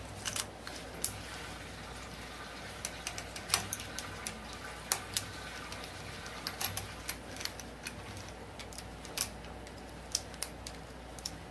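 Metal clicks and clinks from a four-jaw lathe chuck being handled and its jaws adjusted with a hex key: sharp, irregular taps scattered throughout, over a low steady hum.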